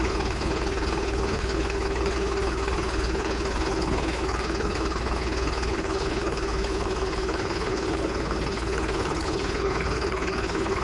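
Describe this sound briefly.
Diesel tractor engine running steadily at a constant speed.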